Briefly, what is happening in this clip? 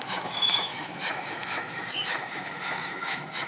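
Model B&O 0-10-0 steam locomotive with a TCS WOW Sound decoder playing steam-engine sounds as it runs, with scattered clicks and a few short high squeaks.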